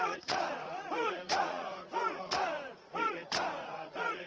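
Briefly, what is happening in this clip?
Matam: a crowd of men chanting while beating their chests with their open hands.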